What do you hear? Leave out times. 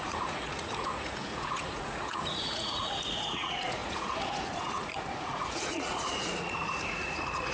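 Hand-eating sounds: rice being mixed and scooped off a banana leaf, with small clicks and smacks. Birds call in the background throughout.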